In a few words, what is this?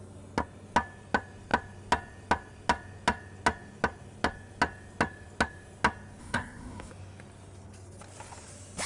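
die grinder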